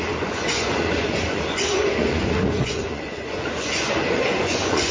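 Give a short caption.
Freight train of open-top hopper cars rolling past at close range: steady rumble with wheels clicking over rail joints and a few short squeals from the wheels.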